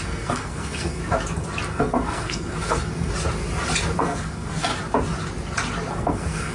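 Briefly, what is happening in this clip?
Metal spoon stirring liquid in a plastic brewing bucket, knocking and clinking irregularly against the bucket's sides with some sloshing, while honey and water are mixed for mead.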